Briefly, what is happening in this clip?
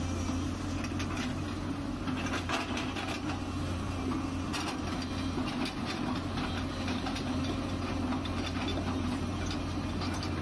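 Heavy diesel machinery running steadily: a Tata Hitachi crawler excavator working close by.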